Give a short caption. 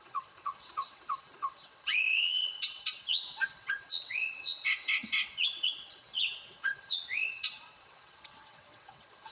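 Bali myna calling.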